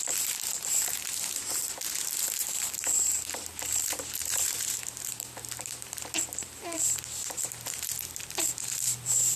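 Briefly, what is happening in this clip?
Crinkly fabric baby toy being squeezed and shaken in a hand: dense, irregular crinkling throughout.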